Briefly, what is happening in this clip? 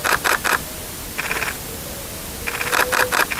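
DSLR camera shutters firing in five short bursts of two to four quick clicks each.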